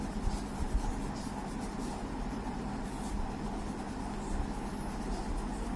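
Coloured pencil scratching across paper in quick, uneven shading strokes, with a faint steady hum underneath.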